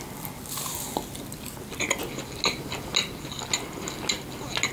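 Close-miked bite into a slice of frosted carrot cake, then soft chewing with faint wet mouth clicks, about two a second.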